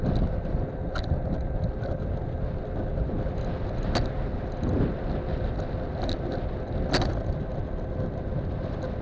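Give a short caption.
Riding noise from a custom dual-motor 48 V Xiaomi M365 electric scooter: a steady rush of wind and road rumble with scattered rattles and knocks over bumps.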